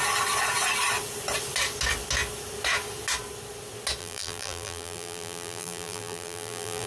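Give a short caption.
A metal spoon stirring thick curry sauce in a metal frying pan, knocking and scraping against the pan in two spells of quick clicks.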